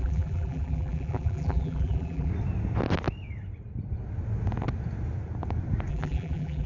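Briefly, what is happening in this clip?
Outdoor ambience: a steady low background hum with a few short, falling bird chirps and scattered clicks.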